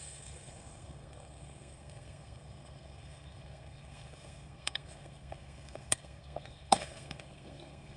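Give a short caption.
A glass beer bottle being handled, with sharp glassy clicks and knocks.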